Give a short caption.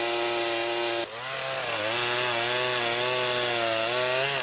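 Long-bar chainsaw cutting into the base of a large tree trunk, its engine running at high speed.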